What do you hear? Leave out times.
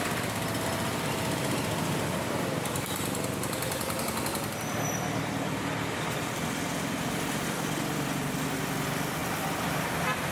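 Single-cylinder diesel engine of a farm tractor-truck chugging with a rapid, even knock as it drives past and away, over steady road-traffic noise.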